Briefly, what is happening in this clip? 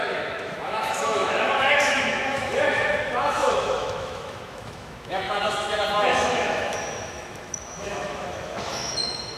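Indistinct voices of players calling out, echoing in a large sports hall, with a basketball bouncing on the hardwood court now and then. There are short high squeaks, likely from sneakers on the floor.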